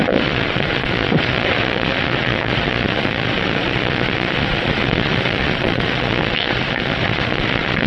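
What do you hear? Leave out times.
Steady hiss and crackle of an old 1930s film soundtrack.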